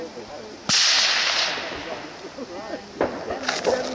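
A single rifle shot about a second in: a sharp crack followed by a decaying echo lasting about a second. Two or three fainter sharp clicks come near the end.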